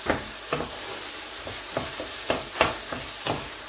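Menemen of tomatoes, peppers and eggs sizzling in a stone-coated frying pan while a wooden spatula stirs it. The spatula scrapes and taps against the pan in short strokes, about two or three a second, over a steady sizzle.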